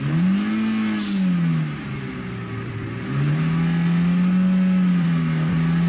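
Maruti Suzuki Eeco's four-cylinder engine revved up and let back down, then revved again about three and a half seconds in and held at a steady higher speed, with a brief hiss near the top of the first rev. This is a rev test of the AC with the compressor engaged; the mechanic's diagnosis is that the AC compressor is slipping.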